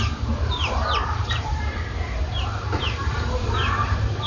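Birds chirping, about one short falling chirp a second at irregular spacing, over a low steady rumble.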